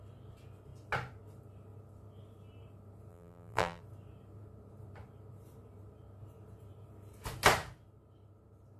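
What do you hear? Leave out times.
Chinese cleaver chopping carrot on a cutting board: about ten separate sharp knocks at an unhurried, uneven pace. A steady low hum runs underneath.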